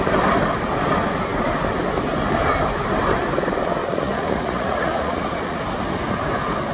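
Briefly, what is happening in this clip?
V-22 Osprey tiltrotor flying overhead.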